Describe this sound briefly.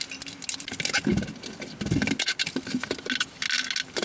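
Dense, rapid clicking and clinking of ceramic tiles and tiling tools being handled and pressed into place, sped up in a time lapse.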